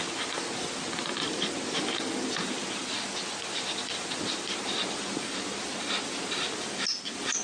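Light clicks and scrapes of a camera being fitted and fastened onto a camera slider's mount, with a few sharper, louder clicks near the end.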